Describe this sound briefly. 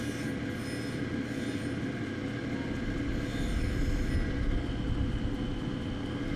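Diamond wheel of a cabbing machine running wet while it grinds a dichroic fused-glass cabochon held on a dop stick: a steady motor hum with a rough grinding noise.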